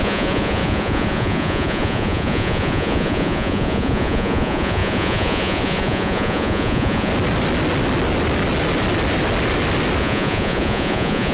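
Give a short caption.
RS-25 liquid-hydrogen rocket engine firing steadily in a hot-fire test: a loud, continuous rushing roar that holds an even level throughout.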